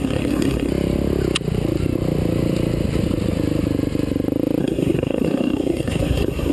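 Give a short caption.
Husqvarna TE511 dirt bike's single-cylinder four-stroke engine running on the trail, its speed rising and falling a little with the throttle. A few sharp clicks break in, spread out across the stretch.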